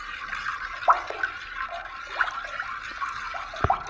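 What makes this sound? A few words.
liquid stirring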